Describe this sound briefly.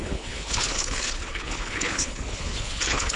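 Wind buffeting an action-camera microphone as a mountain bike runs fast down a dirt trail, under a steady low rumble of tyres on packed dirt.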